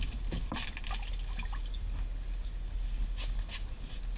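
Light dripping water and small scattered clicks from a perch and jigging tackle being handled over an ice-fishing hole, with one sharper click a little under a second in.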